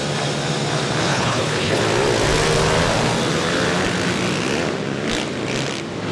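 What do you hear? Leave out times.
Several pit bike engines running together, revving up and down in pitch as the riders pull away and ride the track.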